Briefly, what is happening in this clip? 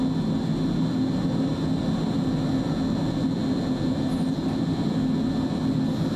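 MultiCam 5000 Series CNC router running: a steady, loud drone with a high whine while the gantry moves over the table.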